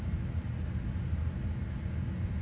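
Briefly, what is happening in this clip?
Cabin noise of a Boeing 787-8 taxiing: a steady low rumble from the idling engines and the aircraft rolling over the taxiway.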